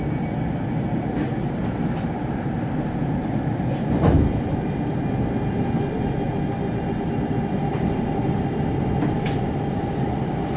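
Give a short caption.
Kintetsu 1259 series electric train heard aboard the motor car, first with a steady hum while standing.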